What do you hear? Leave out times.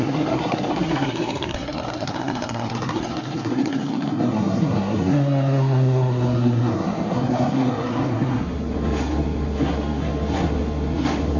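Racing motorcycle engines in a pit lane.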